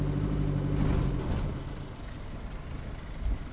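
Four-wheel-drive vehicle's engine heard from inside its cabin while driving, running with a steady hum for about two seconds. Then the engine note drops away, leaving quieter road and tyre noise.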